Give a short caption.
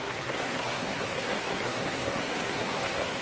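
Heavy rain falling steadily on roofs, with water pouring off the eaves.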